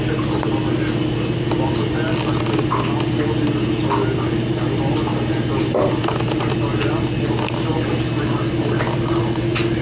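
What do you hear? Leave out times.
A small cat toy ball being batted by a kitten across a tile floor: a few scattered light clicks and taps over a steady low hum.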